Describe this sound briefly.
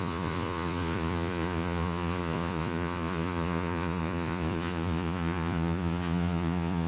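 Mahindra Balkar combine harvester running steadily while harvesting paddy, a loud continuous machine drone with a strong low hum.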